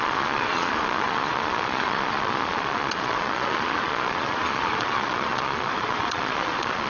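Steady hum of distant town traffic, with two sharp clicks about three and six seconds in.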